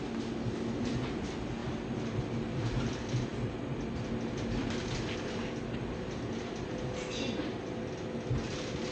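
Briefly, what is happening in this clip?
BN T2000 low-floor tram running, heard from inside the passenger car: a steady rumble of wheels on the rails with a steady hum from the drive underneath.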